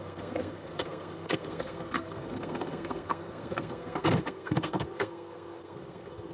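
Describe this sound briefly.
Scattered clicks and light knocks of a steel ATX power supply casing being handled, screwed shut and fitted into a desktop PC chassis.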